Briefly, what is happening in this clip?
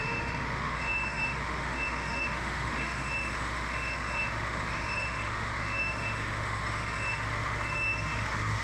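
Scania XT truck reversing: its reversing alarm sounds steady, evenly spaced high beeps over the running diesel engine.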